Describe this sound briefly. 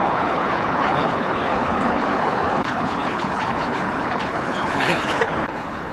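Busy city street ambience: steady traffic noise with a murmur of voices.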